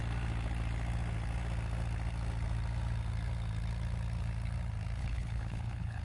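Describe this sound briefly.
Vintage Allis-Chalmers tractor's four-cylinder engine running steadily.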